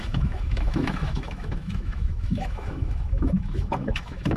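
Steady low rumble of wind and water around a boat on open sea, with faint clicks from knife work on fish fillets on the gunwale, and a few sharp knocks near the end.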